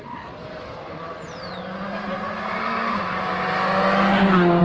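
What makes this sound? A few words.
rally car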